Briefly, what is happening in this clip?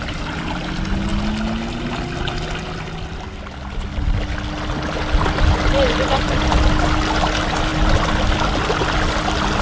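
Shallow stream of water trickling and splashing over stones, a steady running-water sound.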